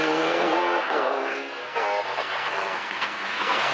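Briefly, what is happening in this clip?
Rally cars, among them a BMW E36 3 Series, a Mitsubishi Lancer Evolution and an Opel Manta, passing one after another at full throttle. The engines rev hard, their pitch climbing and dropping repeatedly through gear changes and lifts off the throttle.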